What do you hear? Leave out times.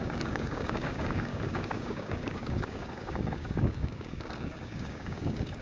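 Mountain bike ridden over a dirt trail: tyre noise and the bike rattling over rough ground, with heavy wind noise on the microphone.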